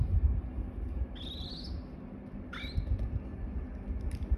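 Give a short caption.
Baby cockatiels calling: about six separate chirps, some short and falling, two longer ones rising in pitch, over a low rumbling noise.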